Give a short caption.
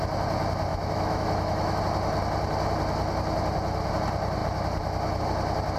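Off-road vehicle's engine idling steadily, with an unchanging low pitch.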